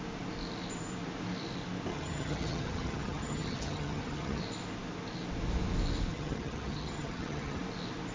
13-Woman snoring (voice)-210819 2208
A woman snores and snorts whilst sleeping.